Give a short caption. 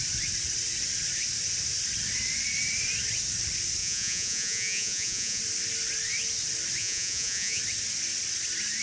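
Outdoor ambience dominated by a steady, high-pitched insect drone.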